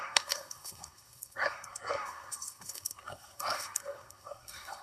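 Young black dog giving short barks while playing, about five in all, coming in quick pairs. A single sharp click sounds about half a second in.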